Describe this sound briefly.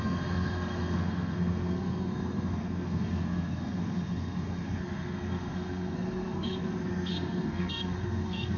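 Kubota DC-93 rice combine harvester's diesel engine running under load with a steady drone while it cuts rice in a muddy paddy.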